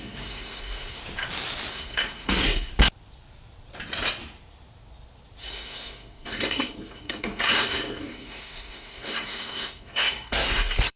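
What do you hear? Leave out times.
Loaded Olympic barbell with iron plates being lifted in cleans, the plates clanking and rattling.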